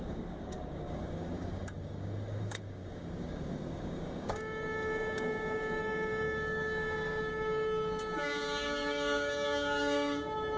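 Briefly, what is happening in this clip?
Road noise of a moving vehicle.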